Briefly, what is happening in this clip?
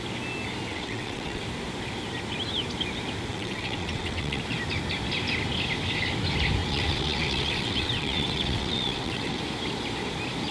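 Chorus of small birds chirping and twittering, many short high calls overlapping over a steady outdoor background hiss.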